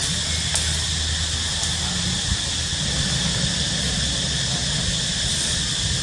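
Steady outdoor ambience: a constant high insect drone over a low rumble, with a sharp click about a second in.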